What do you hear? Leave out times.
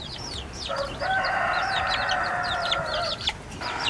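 Domestic hens clucking now and then, with a long run of rapid, high chirping from small birds.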